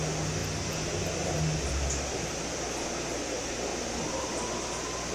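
Steady room tone: an even hiss with a low mechanical hum, like a fan or ventilation running.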